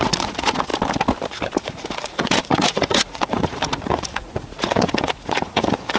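Plastic clicks and knocks as the rear bumper cover of a Nissan 350Z is pulled off: trim clips popping and the plastic cover flexing and knocking, thickest a little past halfway.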